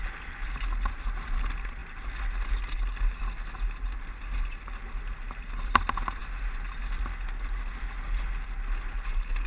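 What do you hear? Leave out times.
Mountain bike rolling fast down a rocky gravel trail, recorded by a GoPro: a steady muffled rush and rattle of tyres on loose stones, with wind on the camera and a constant low rumble.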